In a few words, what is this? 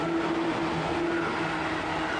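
train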